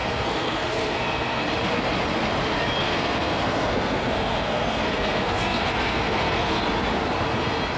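Canadian Pacific freight train of autorack cars rolling past at close range: steady noise of steel wheels running on the rails, with a few faint clicks.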